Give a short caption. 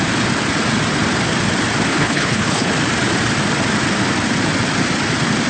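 Virto VPM 1200 circular vibrating screen running steadily, its vibratory drive humming under the rushing of water as plastic flakes are dewatered on an 800 micron mesh.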